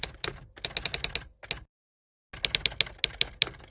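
Typewriter keys striking in quick runs of sharp clacks, about six a second, in two runs with a short pause a little before halfway.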